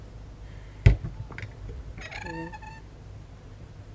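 A sharp click about a second in, followed by a fainter click, as a hinged aluminium lemon squeezer is handled and opened.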